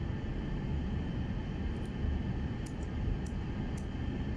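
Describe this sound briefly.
Hair-cutting scissors snipping through short hair in quick runs of small, crisp clicks, in two main bursts, over a steady background hum.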